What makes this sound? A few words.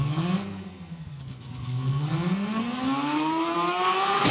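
car engine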